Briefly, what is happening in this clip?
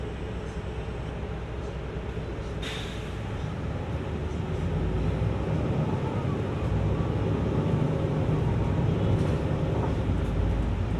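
Mercedes-Benz city bus heard from inside.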